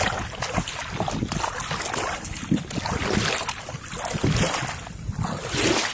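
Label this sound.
water splashing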